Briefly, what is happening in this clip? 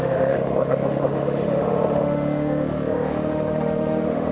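Motorcycle engine running as the bike rides slowly through traffic. The engine note shifts in steps with changes of speed.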